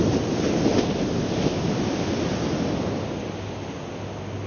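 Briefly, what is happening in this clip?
Ocean surf breaking on a sandy beach.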